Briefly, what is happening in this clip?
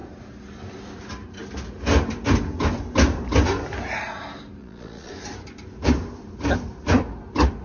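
Handling noise from fitting a replacement dryer heating element: its sheet-metal housing clicking, knocking and scraping against the dryer's sheet-metal cabinet while wire connectors are pushed onto its terminals.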